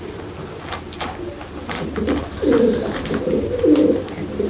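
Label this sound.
pigeon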